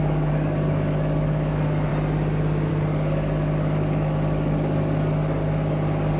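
Boat engine running steadily: a constant, loud hum with a strong low tone and its overtones.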